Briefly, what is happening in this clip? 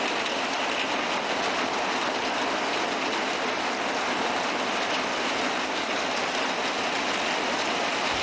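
Heavy rain pouring steadily in a thunderstorm, a dense unbroken hiss of water.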